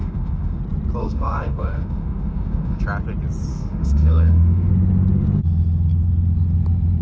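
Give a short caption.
Toyota 2JZ inline-six in a Jaguar XJ-S heard from inside the cabin while cruising.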